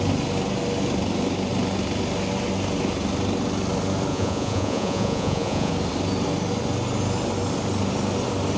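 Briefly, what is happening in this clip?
AgustaWestland AW139 twin-turbine helicopter running on the ground with its rotors turning, giving a loud, steady turbine whine over the throb of the rotor blades.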